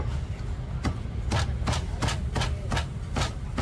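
Cleaver chopping roast goose on a thick round wooden chopping block: about nine sharp strikes, settling after the first second or so into an even rhythm of about three a second.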